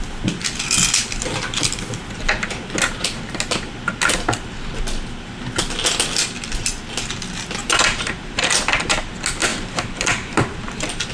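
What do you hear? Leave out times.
LEGO bricks clicking and clattering as pieces are handled, sorted and pressed onto baseplates.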